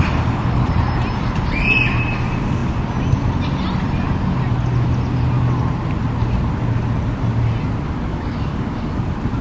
Montreal: Westmount Park (Westmount) - Westmount Park (Westmount)
equipment used: Marantz
Sitting on an bench in Westmount park facing Sherbrooke street
QC, Canada